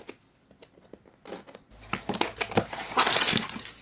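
Packing tape on a cardboard mailer box being slit and the box pulled open: a few light clicks, then from about halfway a longer run of cardboard scraping, crackling and tearing.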